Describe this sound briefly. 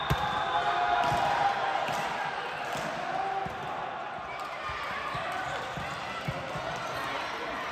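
A volleyball being bounced on a sports-hall floor and struck.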